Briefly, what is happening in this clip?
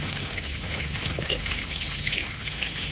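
Water trickling and splashing steadily into a pond.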